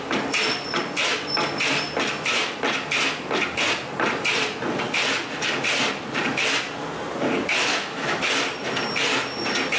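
Hand-sanding the edge of a laminated board with sandpaper: quick back-and-forth rubbing strokes, about two a second, loud and even throughout.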